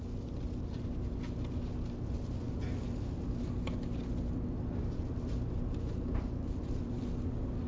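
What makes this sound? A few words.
kitchen equipment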